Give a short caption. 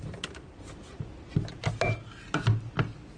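A coffee maker brewing into a mug.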